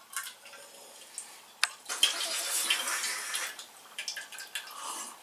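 A person spitting and drooling into a paper cup, leaving wet mouth sounds: a few sharp clicks, a longer wet spatter about two seconds in, and smaller wet sounds near the end.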